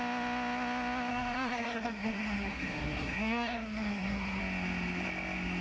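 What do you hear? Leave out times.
Single-seater race car engine at high revs, heard onboard, its pitch climbing slowly along a straight.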